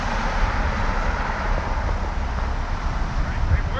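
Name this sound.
car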